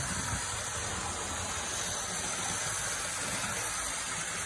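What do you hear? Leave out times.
Hornby OO gauge Flying Scotsman model locomotive running on the layout: a steady whirring hiss from its small electric motor and wheels on the track.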